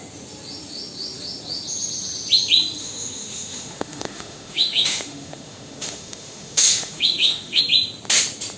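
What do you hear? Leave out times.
A small bird calling repeatedly.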